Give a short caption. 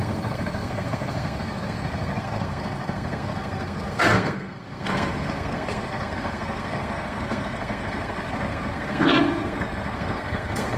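Scania tipper truck's diesel engine idling steadily, with a few sharp knocks over it.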